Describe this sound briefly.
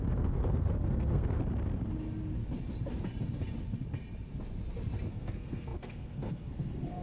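Passenger train running along the track, heard from an open coach door: a loud steady rumble with rattling clicks of the wheels.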